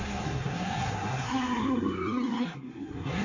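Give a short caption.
Loki X5 quadcopter's electric motors and propellers whining close to the onboard camera, the pitch rising and falling constantly with the throttle. There are several brief dips where the throttle is pulled back.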